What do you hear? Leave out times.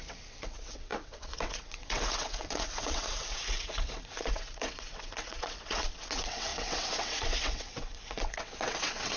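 Hands tearing the wrapping off trading-card boxes, with irregular ripping and crinkling and sharp knocks and taps as the cardboard boxes are handled and restacked.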